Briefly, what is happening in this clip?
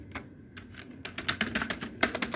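Computer keyboard typing in runs of rapid keystrokes, with short pauses between the runs.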